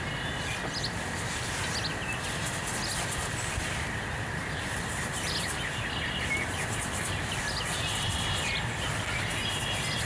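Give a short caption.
Outdoor ambience with small birds chirping on and off over a low rumble and a faint steady high tone.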